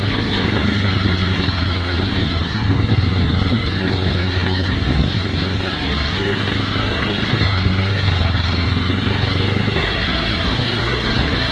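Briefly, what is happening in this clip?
Kymco MXU 500 quad's single-cylinder four-stroke engine running under way on a dirt track. The engine note rises and falls a little with the throttle over a steady rush of noise.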